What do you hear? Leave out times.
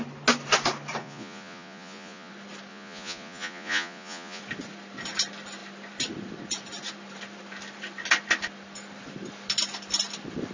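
Scattered knocks, clicks and metallic clatter from bicycles, wheels and solar panels being moved and set down on a tiled floor, over a faint low hum.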